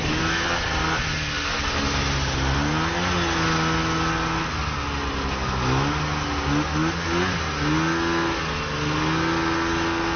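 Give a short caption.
1983 Polaris Cross Country Indy snowmobile's two-stroke engine, an SLP 404 big bore breathing through K&N filters, running under way with its pitch rising and falling again and again as the throttle is worked.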